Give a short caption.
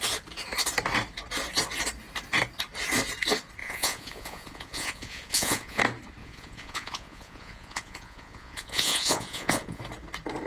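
Close-miked eating sounds: irregular scrapes and clicks as a big scallop is lifted from its shell and pulled apart by hand, with chewing as the meat is eaten.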